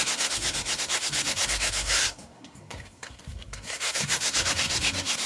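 A hand saw cutting through set expanding foam with rapid back-and-forth scraping strokes. It stops for about two seconds partway through, then resumes.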